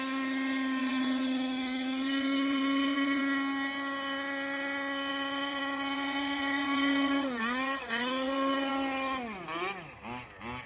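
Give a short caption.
Two-stroke petrol engine of a 1/5-scale Losi 5ive-T RC truck, RCMK-tuned, running at high steady revs as the truck drifts on snow.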